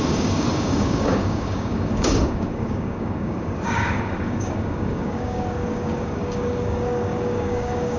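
Passenger compartment of a Nagoya subway 3000 series chopper-control train stopped at a station: a steady rumble, broken about two seconds in by a single loud knock from the sliding doors reaching the end of their travel. About five seconds in, a steady hum comes in.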